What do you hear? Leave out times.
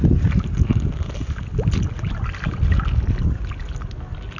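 Shallow muddy water sloshing and splashing as hands grope and bare feet wade through it among grass clumps.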